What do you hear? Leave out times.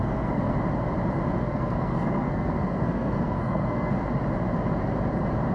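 Steady cabin noise inside a Boeing 767-400ER airliner: a constant rumble of engine and airflow noise with a steady high whine running through it.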